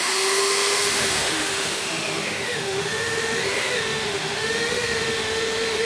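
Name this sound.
electric drill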